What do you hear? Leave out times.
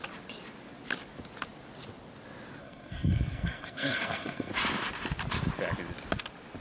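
Footsteps crunching in snow with handling noise, scattered with a few sharp clicks and knocks.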